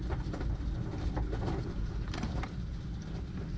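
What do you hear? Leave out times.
Storm wind of about 30 knots buffeting a steel sailboat, heard from inside the cabin as a steady low rumble with a few light knocks.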